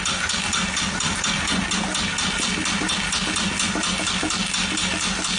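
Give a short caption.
Corn puff extruder running.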